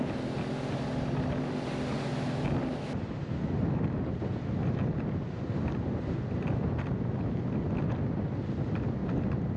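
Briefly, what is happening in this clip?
Motorboat running at speed: a steady engine drone over the rush of hull and wake, with wind buffeting the microphone.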